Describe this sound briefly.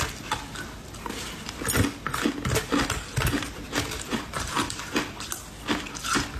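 Close-miked crunching and biting of shaved matcha ice, a steady stream of crackling bites and chewing.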